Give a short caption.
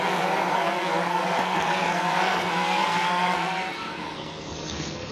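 A pack of Rotax two-stroke kart engines revving up together as the field accelerates away from a green-flag race start, many engine notes rising at once.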